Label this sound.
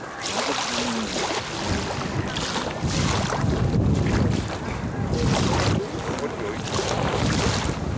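waves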